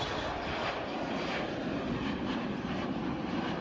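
Twin rear-mounted turbofan engines of a Bombardier CRJ regional jet at takeoff power as it climbs out after lift-off: a steady, loud rush of jet engine noise.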